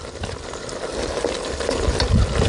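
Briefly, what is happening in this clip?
Octopus and cabbage sizzling in a metal pot while a wooden spoon stirs them, with occasional sharp knocks of the spoon against the pot.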